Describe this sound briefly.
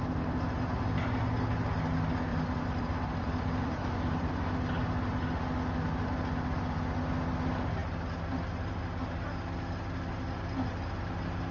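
Truck crane's diesel engine running steadily while the crane works.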